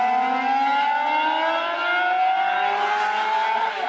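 An engine under acceleration, its pitch rising slowly and steadily, with a brief dip near the end before it holds steady. This is likely a motorcycle engine.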